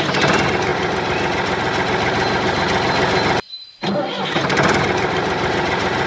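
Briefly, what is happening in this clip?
Small mini-tractor engine running steadily with a rattling note.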